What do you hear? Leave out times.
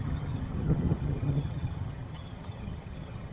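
Roadside insects chirping rapidly at a high pitch over a steady high whine.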